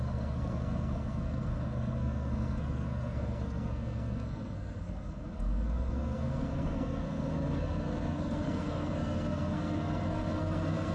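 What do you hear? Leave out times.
Heavy diesel engines of earthmoving machines running steadily.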